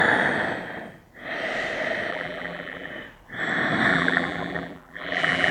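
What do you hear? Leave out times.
A man's slow, audible breathing, in and out over and over, about ten breaths in all, picked up close by a headset microphone.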